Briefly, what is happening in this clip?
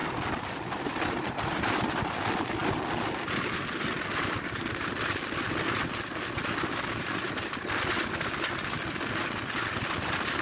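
Bangladesh Railway intercity passenger train running fast, heard from inside a coach by an open window: a steady rumble of wheels on the rails with many quick clicks and rattles.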